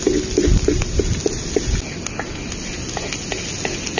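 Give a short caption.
Oil sizzling in a wide, shallow metal pan over a wood fire as chopped herbs, garlic and walnuts fry, with scattered pops all through.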